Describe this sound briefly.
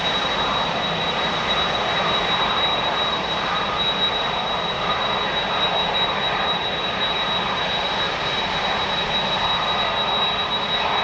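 Airbus A350-941 airliner's Rolls-Royce Trent XWB turbofan engines running.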